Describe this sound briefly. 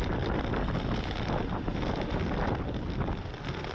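Wind buffeting the microphone of a camera riding on a road bicycle at about 24 mph: a loud, steady rushing rumble with irregular gusts.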